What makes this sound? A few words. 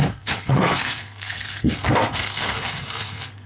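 packaging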